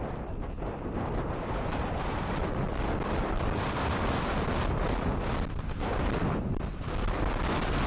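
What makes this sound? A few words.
wind noise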